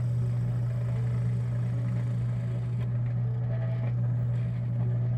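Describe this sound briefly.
Drill press motor running with a steady low hum while a twist bit bores into a wooden block.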